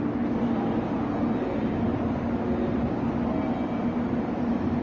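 JR Kyushu 813 series electric train standing at the platform, its onboard equipment giving a steady hum over a constant hiss.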